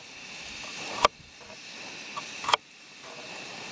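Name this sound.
knife, frying food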